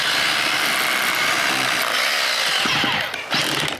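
Hammer drill running flat out, boring through stone and concrete under a slab. It eases off about three seconds in, runs again briefly, and stops near the end.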